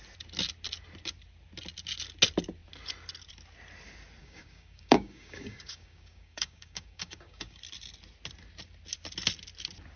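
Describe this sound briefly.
Light metallic clicks and rattles of a GFCI outlet and its stiff wire ends being handled, as copper wire is hooked around the outlet's terminal screws.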